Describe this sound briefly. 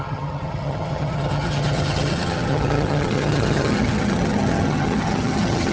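EMD diesel switcher locomotive working with a freight train, its engine giving a steady low drone, with two blasts of the air horn.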